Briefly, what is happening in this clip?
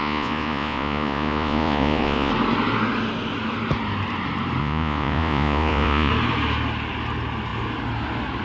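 Traffic on a city street.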